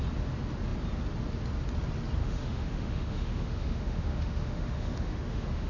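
Autumn woodland ambience: a steady wash of wind noise, heaviest in the low end, with a few faint high chirps of small birds and light scattered ticks.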